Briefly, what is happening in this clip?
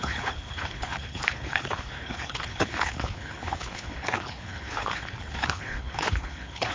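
Footsteps of people walking on a dry dirt trail through brush, steady and irregular throughout, with a faint steady high-pitched trill in the background.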